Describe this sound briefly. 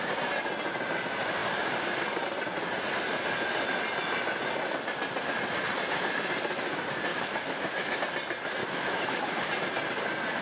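Freight train of railway tank cars rolling past close by, wheels clattering steadily over the rails. A steady high whine runs under the clatter throughout.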